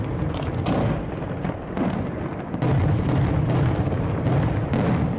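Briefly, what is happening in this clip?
Aerial fireworks display: shells bursting in rapid volleys of sharp bangs, each volley trailing off into a rumble.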